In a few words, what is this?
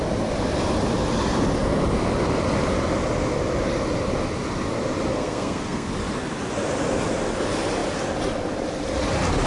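ocean surf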